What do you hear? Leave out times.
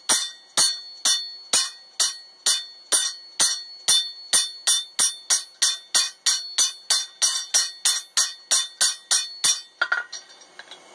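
Hand hammer striking a hot mild-steel tong blank on an anvil.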